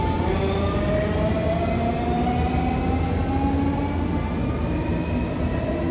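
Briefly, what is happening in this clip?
Nankai 8300-series electric commuter train accelerating away from the platform.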